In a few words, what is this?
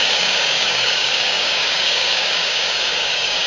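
speaker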